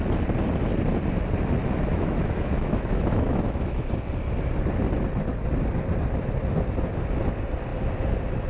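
Wind rushing over the microphone and the steady run of a BMW R 1200 GS motorcycle's boxer-twin engine while riding along an open road, with a faint steady hum through the second half.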